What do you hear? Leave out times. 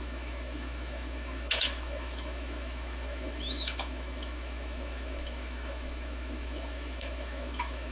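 Sparse computer mouse clicks over a low steady hum, near silence otherwise.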